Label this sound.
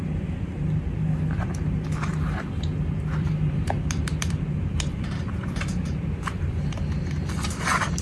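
device handling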